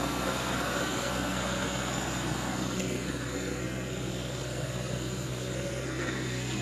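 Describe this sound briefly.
Sumitomo S265F2 excavator's diesel engine running steadily as the machine crawls through deep paddy-field mud.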